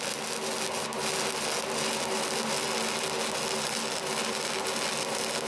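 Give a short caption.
MIG welding arc crackling steadily, over the steady hum of a DIY fume extractor fan pulling air and fumes into a flexible aluminium duct.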